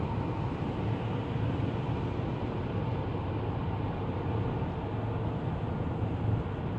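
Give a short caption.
Steady road and tyre noise with engine hum inside a car's cabin at highway speed.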